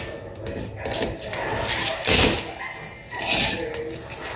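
Kitchen scissors snipping and crunching through a purple sea urchin's shell on a plastic cutting board: a few sharp snaps, the loudest about two seconds in, and a short crackle a little later.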